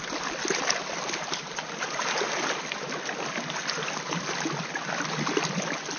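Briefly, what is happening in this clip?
Small wind-driven waves lapping and splashing against a shallow rocky lake shore, a steady wash of water with many small crackles.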